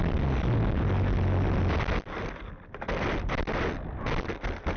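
Motor and propeller of a radio-controlled model plane running steady and loud, heard through the plane's onboard camera with wind rush. About two seconds in, the sound breaks into a string of rough, loud bursts as the plane comes down and crashes into the ground, and it cuts off suddenly near the end.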